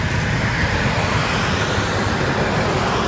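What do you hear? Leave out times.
Road traffic passing on a paved road.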